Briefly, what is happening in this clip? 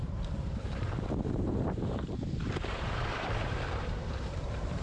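Wind buffeting a helmet-mounted action camera's microphone at skiing speed, a heavy steady rumble. Over it, the hiss and scrape of skis sliding over packed snow swells and fades with the turns.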